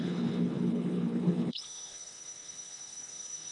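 Black and Decker heat gun running with a steady hum and rush of air while a spinner lure is heated for powder painting. Nearly two seconds in, the sound switches abruptly to a steady high whistle over a hiss, which stops suddenly at the end.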